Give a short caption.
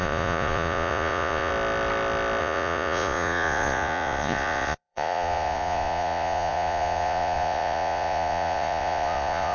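A steady hum made of several held tones from an unseen machine. It is cut off by two short gaps of silence at edit cuts, and the hum changes after the first gap.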